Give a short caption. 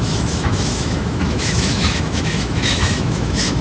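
A rag rubbed back and forth over a wooden hand-saw handle, a soft, faint swishing with each of many short strokes, working linseed oil into the wood.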